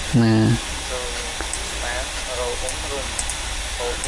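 A few faint, sharp computer mouse clicks, after one short spoken word.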